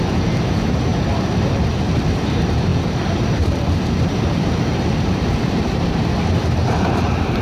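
R46 subway car running at speed through a tunnel: a steady, loud rumble of wheels on rail and running gear, with a faint high whine. From about seven seconds in, the noise takes on a harsher, brighter edge.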